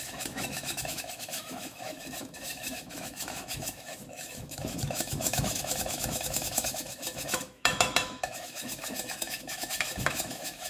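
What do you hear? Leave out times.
Wire balloon whisk beating soft butter by hand in a steel mixing bowl: quick, rhythmic scraping and clicking of the wires against the metal as the butter is worked soft.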